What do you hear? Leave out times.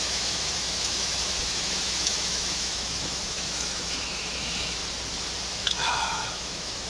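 Steady hiss of background noise.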